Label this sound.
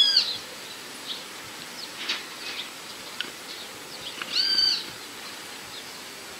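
bird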